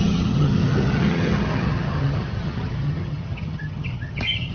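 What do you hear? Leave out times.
A motor vehicle passing close by.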